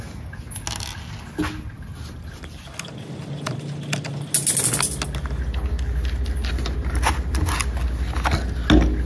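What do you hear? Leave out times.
Handling sounds from taking apart a DeWalt DW987 cordless drill on a wooden bench: the plastic housing and the gearbox with chuck clicking, scraping and knocking as they are worked apart and set down. There are a few sharper knocks.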